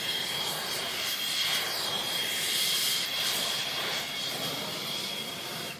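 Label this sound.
gas torch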